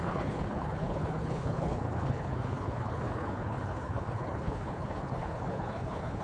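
Motorbike ride through city street traffic: a steady low engine drone with road and wind noise, and the surrounding scooters.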